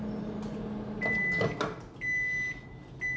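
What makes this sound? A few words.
microwave oven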